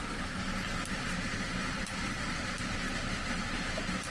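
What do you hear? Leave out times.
Kimchi and garlic cooking in oil in a pot: faint scattered crackles over a steady low hum and rush.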